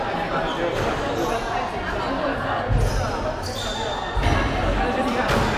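A squash ball thudding dully a few times on the court, twice more loudly, about halfway through and again about four and a half seconds in, over constant chatter in the hall.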